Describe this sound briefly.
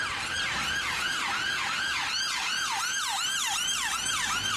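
Emergency vehicle sirens. First a steady siren tone.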